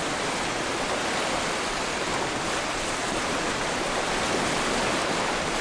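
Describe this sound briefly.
Ocean waves breaking on rocks.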